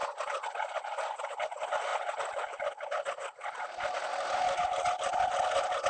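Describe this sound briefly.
Milling head on a planer mill driving a face mill along a long metal shim: a steady machining noise of the cutter cutting and the spindle running.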